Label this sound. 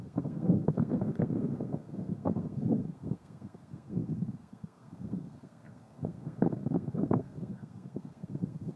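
wind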